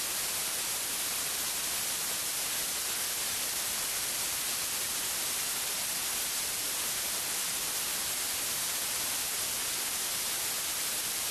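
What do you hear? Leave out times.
Loud, steady hiss of white-noise static, unchanging and stronger in the treble, with no other sound in it.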